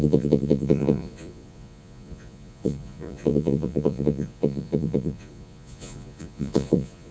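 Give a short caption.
Runs of rapid clicks from the buttons on a motor inverter's keypad, pressed quickly in succession while its acceleration-time setting is changed.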